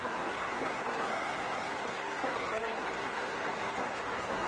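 A large audience applauding steadily in an auditorium, many hands clapping at once.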